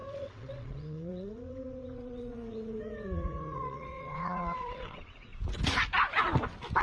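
Two cats in a standoff yowling: long, drawn-out calls that waver slowly up and down in pitch, overlapping one another. About five and a half seconds in they break into a fight, a quick run of screeches and scuffling.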